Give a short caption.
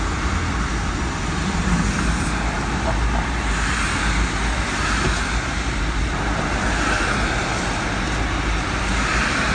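Road noise heard from inside a moving car's cabin: a steady low rumble of engine and tyres in city traffic.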